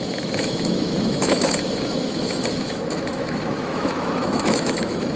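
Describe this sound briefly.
Bicycle riding on a city street: a steady rolling noise from the tyres on the pavement, with sharp clicks and rattles from the bike several times over bumps, and street traffic mixed in.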